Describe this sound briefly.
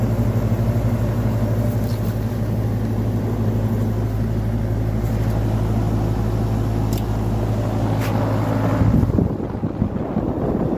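A 2022 Tempstar N4H4 heat pump's outdoor unit running in heat mode, its Copeland scroll compressor giving a steady hum under the whoosh of the condenser fan.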